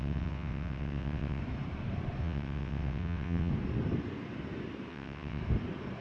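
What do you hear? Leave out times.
An airliner's engines, heard as a steady, dense rumble that is heaviest in the low end and does not clearly rise or fall.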